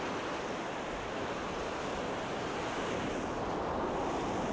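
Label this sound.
ocean surf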